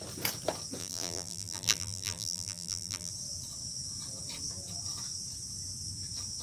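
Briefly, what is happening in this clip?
Scattered small clicks, taps and scrapes of fingers working a chip out of its socket on a circuit board.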